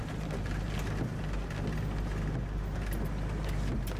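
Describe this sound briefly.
Rain hitting the roof and windscreen of a 4WD, heard from inside the cabin as a dense, irregular scatter of sharp ticks over the steady low hum of its engine as it drives slowly along a muddy bush track.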